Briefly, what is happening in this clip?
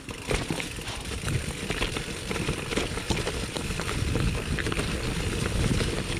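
Mountain bike riding downhill over a rough dirt and stone trail.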